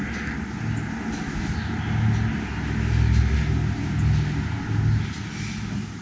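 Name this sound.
blanket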